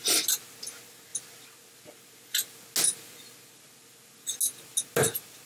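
A steel-tip dart striking the dartboard about four and a half seconds in, a single sharp impact, after a few faint clicks and rustles.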